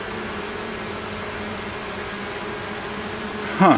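Steady hum of a honeybee colony from an opened hive box, with a frame lifted out.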